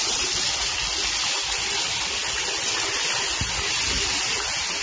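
Samosas freshly dropped into hot oil and deep-frying, a steady sizzling hiss.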